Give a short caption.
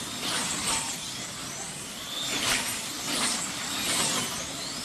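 Electric slot cars racing on a large multi-lane banked track.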